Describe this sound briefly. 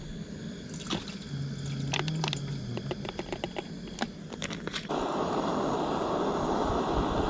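Clatter and knocks of an aluminium mess tin and camp gear being handled.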